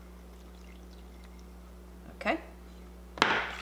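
Milk poured from a glass measuring cup into beaten egg in a plastic tub, quiet over a steady low hum. Near the end a fork starts mixing the egg and milk with a sudden loud burst.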